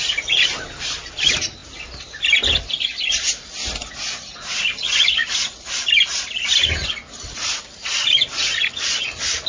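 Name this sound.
spray bottle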